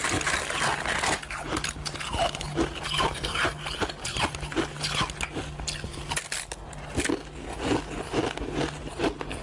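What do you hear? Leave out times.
Frozen crushed ice being bitten and chewed close to the microphone: dense, rapid crunching and crackling, over a steady low hum.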